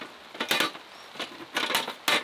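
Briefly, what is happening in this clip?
Steady rain falling.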